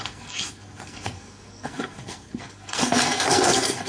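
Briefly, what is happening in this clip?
Handling a Playmobil figure blind pack: the plastic packet rustles and small hard plastic figure pieces click and clatter as it is opened and the pieces are tipped onto the table.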